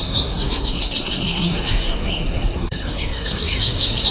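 Small birds chirping: a dense, continuous stream of short, high chirps over a low, steady hiss.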